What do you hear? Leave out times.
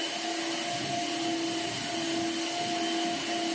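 Ship's machinery in a thruster compartment running continuously: a loud, steady drone with several constant whining tones on top that never change pitch.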